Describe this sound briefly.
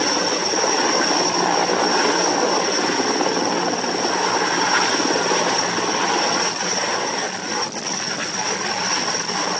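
Erickson S-64 Air-Crane heavy-lift helicopter hovering low over water during a snorkel water pickup for firefighting. Steady rotor and turboshaft engine noise with a high, steady turbine whine.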